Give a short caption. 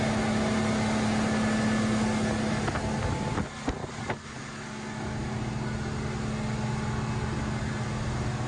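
Twin Yamaha outboard engines running steadily at cruising speed, a level drone heard from inside the boat's wheelhouse over water rushing past the hull.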